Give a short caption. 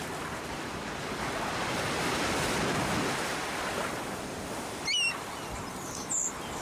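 Ocean surf washing in and out in slow swells, with short high bird chirps now and then.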